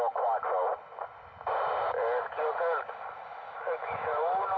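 A voice received over an FM satellite downlink through a mobile radio's speaker, thin and narrow-band over steady hiss, with a short stretch of bare hiss between phrases.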